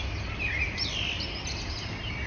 Morning chorus am Sankt Elisabeth Platz, Vienna
Morning bird (and traffic) chorus heard outside my window